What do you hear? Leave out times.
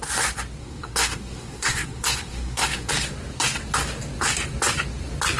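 Crunchy iceberg slime crackling and popping as hands press and knead it.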